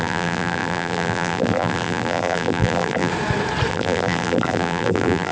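Wooden spoon stirring a liquid mixture in a metal pot, with irregular light knocks and scrapes as the spoon strikes the pot's side, starting about one and a half seconds in.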